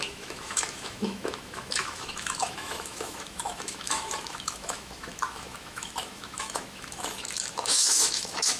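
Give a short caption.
Close-miked eating of spicy noodles: wet chewing and lip-smacking clicks throughout, with louder slurps of noodles.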